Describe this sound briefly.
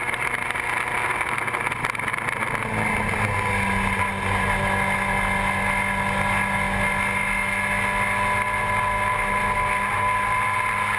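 BMW 2002 race car's four-cylinder engine heard from inside the cockpit, running hard at racing speed.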